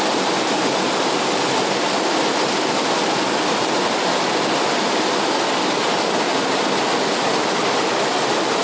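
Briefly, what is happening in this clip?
Heavy rain pouring down steadily, with runoff streaming off the edge of a shop awning.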